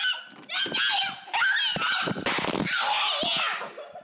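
A child's high-pitched voice, loud and nearly continuous, shouting and wailing without clear words.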